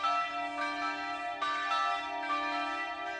Katarina-Sofia, Södermalm, Stockholm, Suecia - Bells
Campanes.
Bells.
Campanas.